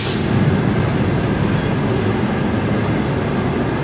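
Steady low rumble of a TEM18V diesel shunting locomotive and a passenger train rolling into the platform, with a short hiss at the very start.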